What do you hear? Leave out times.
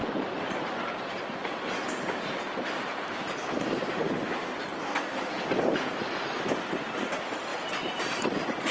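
Grain train's covered hopper cars rolling slowly past: a steady rumble of steel wheels on rail, with irregular clicks as wheels cross rail joints and faint traces of wheel squeal.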